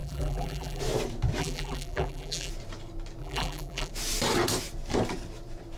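Hands handling cardboard trading card packs on a table: scattered taps and clicks, then a rasp ending in a sharp click about four and a half seconds in as a box cutter slits a pack open.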